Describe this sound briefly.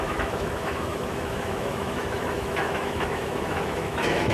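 Truck-mounted borewell drilling rig running steadily, with a few sharp metallic clanks from the drill head.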